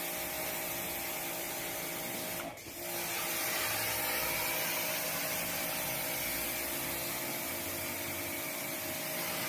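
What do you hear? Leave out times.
WAP Combate 2600 pressure washer with a 2100 PSI induction motor running steadily under load, its water jet hissing against the floor.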